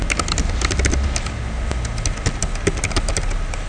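Typing on a computer keyboard: quick, irregular key clicks over a low steady hum.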